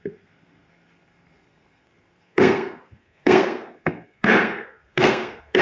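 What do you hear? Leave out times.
A hammer striking the wooden slats of a printer's shipping crate to knock it apart, a series of sharp wooden blows.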